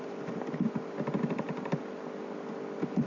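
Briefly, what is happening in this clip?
Typing on a computer keyboard: irregular key clicks with short pauses, over a steady faint background hum.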